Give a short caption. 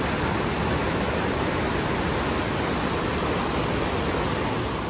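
Steady rushing of white-water rapids in a rocky stream tumbling over boulders.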